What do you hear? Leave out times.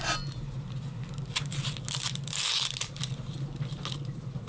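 Hands preparing a marinade: irregular crinkling and rustling with a few sharp knocks.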